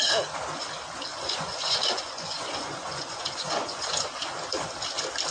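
Sea water splashing and lapping against a wooden outrigger boat in irregular surges, loudest at the very start.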